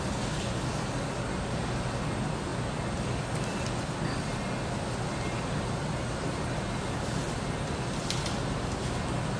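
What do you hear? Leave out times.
Steady low hum and rumble of background noise in a restaurant dining room.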